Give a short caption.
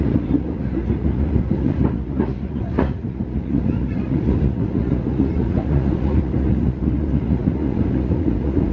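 Passenger train running at speed, heard from inside the coach: a steady low rumble of wheels on the rails.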